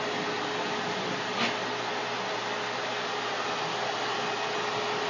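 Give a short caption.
A household appliance running: a steady whirring noise with a constant mid-pitched hum.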